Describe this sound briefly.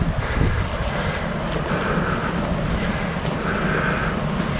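Wind noise rushing over the microphone of a camera on a moving bicycle, a steady low rumble.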